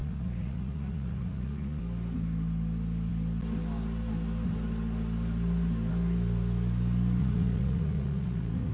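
Škoda Rally2 car's 1.6-litre turbocharged four-cylinder engine idling steadily, swelling slightly in loudness about two-thirds through.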